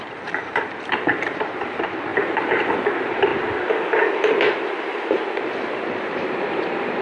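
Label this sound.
handling noise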